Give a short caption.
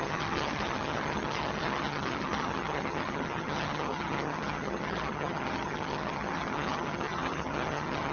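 Steady running noise of a moving passenger train heard at an open coach window: the rush of the train on the track mixed with wind buffeting the microphone.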